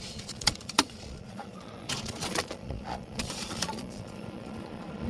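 A plastic cooler and the containers inside it being handled: two sharp knocks in the first second, then two short bursts of scraping, over a steady low hum.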